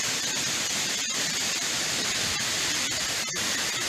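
Waterfall rushing: a loud, steady, dense hiss of falling water, broken by a couple of split-second dropouts about a second and three and a half seconds in.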